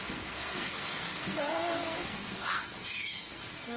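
A parrot gives a short, high squawk about three seconds in, over a steady background hiss.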